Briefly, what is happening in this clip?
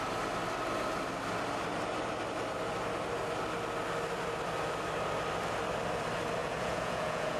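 British Rail Class 60 diesel locomotive 60059 passing close by under power, its eight-cylinder Mirrlees diesel engine working hard.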